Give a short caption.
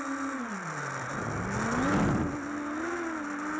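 FPV drone's electric motors and propellers whining, the pitch rising and falling constantly with the throttle.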